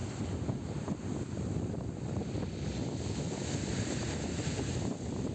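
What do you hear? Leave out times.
Wind buffeting the microphone over small sea waves breaking and washing up the shore, a steady loud rushing noise.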